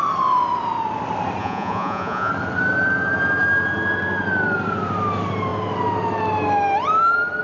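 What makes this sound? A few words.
fire truck siren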